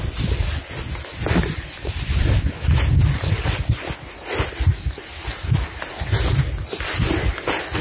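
An insect chirping in a steady series of short high notes, about four a second, which stops near the end. Irregular low thumps sound underneath.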